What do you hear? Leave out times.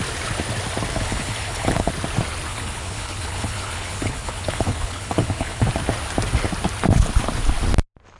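Hikers' footsteps crunching and scuffing over dry ground, a fallen log and rocks.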